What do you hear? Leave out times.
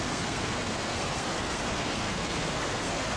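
Victoria Falls, a very wide waterfall, with a steady, loud, even rush of falling water.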